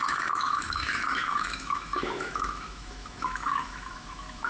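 Water poured from a glass bottle into a ceramic bowl, a thin stream splashing and trickling into the water already in it. The splashing is fullest in the first two seconds and becomes quieter and more broken in the second half.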